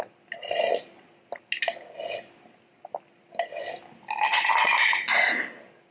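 Close-miked mouth sounds of drinking water from a glass: a series of short gulps and swallows, then a longer, louder sound in the last second and a half.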